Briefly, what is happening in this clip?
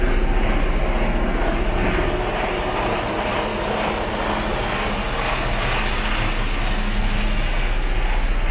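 Concrete mixer truck's diesel engine running close by: a steady engine drone whose pitch shifts a little over time, over a low rumble.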